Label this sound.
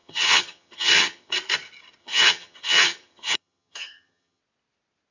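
carrot grating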